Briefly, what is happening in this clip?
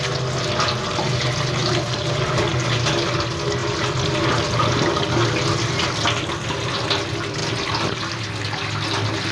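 Tap water running hard onto raw cut potato fries in a plastic colander as a hand stirs them to rinse off the starch.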